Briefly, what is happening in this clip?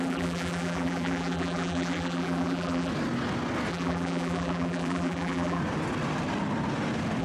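A pack of V8 enduro race cars running on the track: a loud, steady engine drone made of several engines at once, their notes rising and falling as cars pass.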